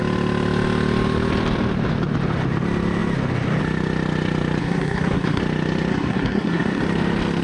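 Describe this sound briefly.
Rental go-kart engine heard from the driver's seat at speed.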